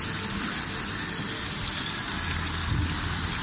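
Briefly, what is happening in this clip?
Water from a pool fountain jet splashing steadily into the pool, a continuous rain-like hiss.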